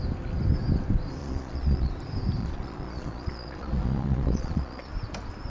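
Wind buffeting the microphone in irregular low gusts, with faint high chirping in the background.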